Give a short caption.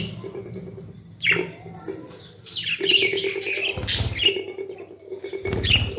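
Budgerigars chirping in irregular bursts, with wing flutters and sharp clicks from the cage.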